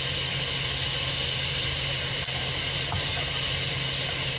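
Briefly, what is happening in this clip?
Steady sizzle of ground beef frying in an oiled pan.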